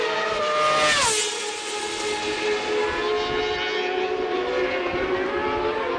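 Race motorcycle engine heard from down the circuit's straight: the note drops sharply about one and a half seconds in, as when the rider shifts down under braking, then holds and slowly climbs as the bike picks up speed again.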